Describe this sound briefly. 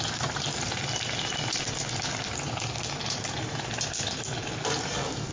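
A semolina puri deep-frying in hot oil in a kadai, sizzling and crackling steadily as it puffs up under a perforated metal skimmer.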